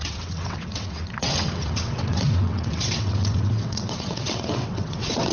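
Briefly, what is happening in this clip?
Broken glass bottle shards crunching and clinking under bare feet stepping slowly onto the pile.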